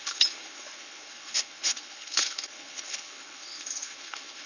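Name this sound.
rustling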